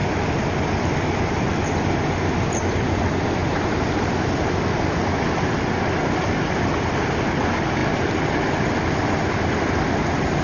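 Steady rush of the river Ognon in flood, fast brown floodwater running over the banks. Two short, high, falling chirps about one and a half and two and a half seconds in.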